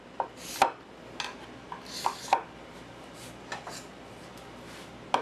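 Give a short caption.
Screwdrivers being set one after another into the holes of a wooden storage rack, making irregular sharp clacks of plastic handles and clinks of steel shafts against the board and each other.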